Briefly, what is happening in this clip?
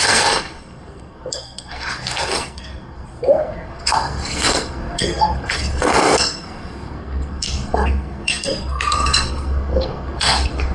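A person eating noodles, slurping and chewing in short bursts, with chopsticks clicking and clinking against the bowl again and again.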